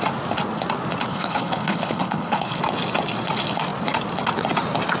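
Hoofbeats of a ridden Thoroughbred mare striking a hard farm track in a steady rhythm, about four strikes a second, a little louder and quicker toward the end.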